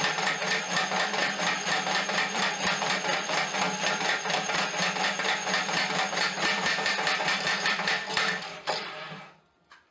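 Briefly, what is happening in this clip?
Small homemade anvil-mounted power hammer running.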